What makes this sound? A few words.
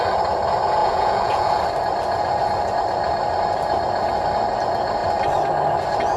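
RC truck motor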